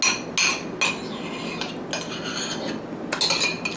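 Metal spoon clinking against and scraping a ceramic soup bowl while the last of the soup is spooned up. There are several sharp clinks with a brief ring, a longer scrape about two seconds in, and a quick run of clinks near the end.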